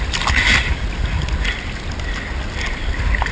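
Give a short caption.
Choppy water lapping and splashing around a swimmer's head at the waterline.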